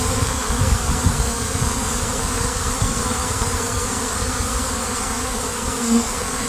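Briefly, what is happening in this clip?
A honeybee swarm buzzing steadily as bees fly around their cluster on a tree branch.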